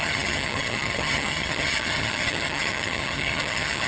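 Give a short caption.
Water rushing and splashing steadily along the hull of a 470 sailing dinghy as it sails fast, heeled over, with spray thrown off the bow.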